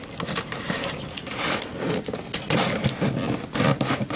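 Adhesive tape being pulled off its roll and pressed onto a cardboard cereal box, with scattered crackles, short rips and knocks as the cardboard is handled.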